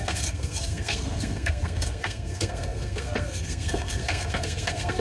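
Knife blade scraping the scales off a large tripletail fish, giving irregular sharp scratchy clicks as the scales snap loose, over a steady low background hum.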